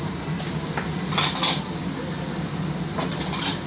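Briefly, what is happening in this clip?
Dishes and cutlery clinking now and then, in short clusters, over a steady low hum and a constant noisy background.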